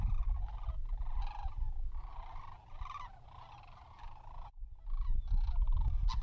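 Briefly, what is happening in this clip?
A flock of sandhill cranes calling, many overlapping calls in a continuous chorus, over a low rumble.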